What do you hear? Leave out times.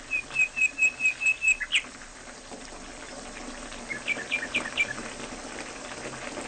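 A small bird chirping in short runs of quick, evenly spaced high notes, several times over, the two longest runs of seven or eight notes, over a faint steady background.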